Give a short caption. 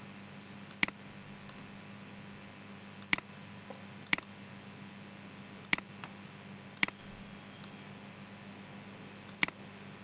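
Computer mouse button clicking.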